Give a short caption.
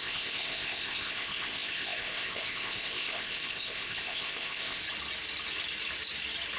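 Kitchen tap water pouring onto a wok full of clams in a stainless-steel sink, splashing and pattering over the shells as they are rinsed.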